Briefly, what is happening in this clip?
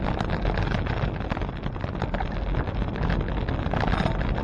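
Wind buffeting the microphone of a moving bicycle rider.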